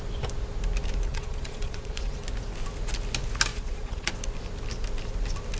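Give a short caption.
Screwdriver working small screws out of a laptop LCD panel's side mounting bracket: a run of small, irregular clicks and ticks of metal and plastic.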